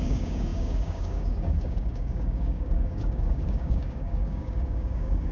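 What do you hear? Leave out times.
Steady low rumble of engine and road noise, heard from inside a moving road vehicle.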